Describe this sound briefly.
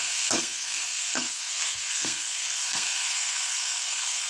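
Grated carrots sizzling in hot ghee in a metal kadhai, stirred with a steel spoon that clinks and scrapes against the pan over and over.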